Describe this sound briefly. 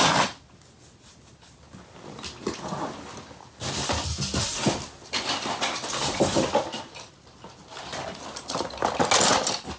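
Broken plastic fragments of a smashed cassette player being gathered up by hand, clattering and rustling in three bursts with quieter gaps between them.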